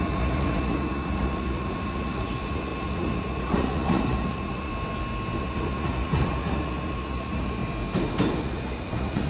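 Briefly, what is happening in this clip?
Kintetsu electric trains moving slowly through a station.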